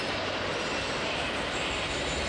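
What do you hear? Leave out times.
Steady, even mechanical whirring from a radio-controlled hydraulic mini excavator working its arm and bucket in sand, over the constant din of an exhibition hall.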